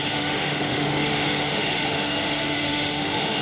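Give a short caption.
A train of passenger coaches rolling slowly past, with the Class 52 diesel-hydraulic locomotive's Maybach engine running steadily ahead of them. By the recordist's ear the locomotive is running on only one of its two engines.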